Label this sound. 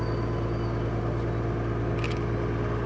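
hum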